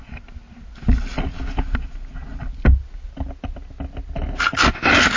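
A tandem paraglider lands in deep snow. There are a few dull knocks over a low rumble, then, about four and a half seconds in, a loud scraping rush of snow as the harness slides into the slope and snow sprays over the camera.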